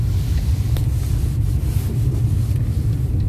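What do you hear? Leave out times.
Car driving, heard from inside the cabin: a steady low rumble of engine and road noise.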